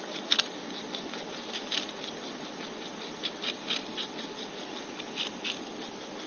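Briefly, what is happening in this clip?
Dwarf lop rabbit biting and chewing a raw carrot: faint, irregular crisp crunches over a steady low background hiss.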